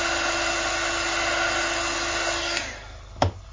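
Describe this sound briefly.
A hand-held hot-air blower switched on, spinning up to a steady blowing hiss with a constant hum, drying freshly airbrushed paint on a masked styrene panel.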